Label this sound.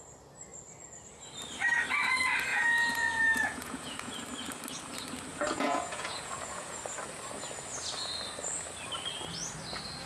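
rooster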